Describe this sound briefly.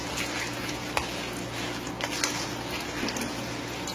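Wooden spoon stirring a thick, wet suet batter in a stainless steel bowl: a soft, steady stirring noise with a few light ticks of the spoon against the bowl.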